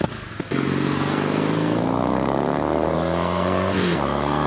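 Triumph T100 Bonneville's parallel-twin engine under hard acceleration: after about a second, a loud engine note comes in suddenly and climbs steadily in pitch for about three seconds, then drops back with an upshift near the end and holds steady.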